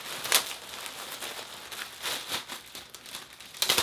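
Thin clear plastic bag around a folded t-shirt crinkling as hands pull it open. There are louder rustles about half a second in, a little past the middle, and just before the end.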